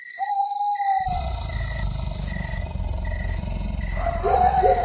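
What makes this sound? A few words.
insects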